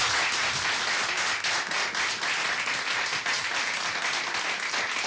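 Audience applause: many people clapping in a dense, steady patter.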